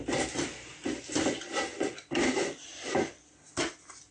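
Silicone pastry brush spreading soft butter inside a plastic Tupperware Microcook dish: a series of short, irregular brushing and scraping strokes that die away after about three seconds, with one more brief touch near the end.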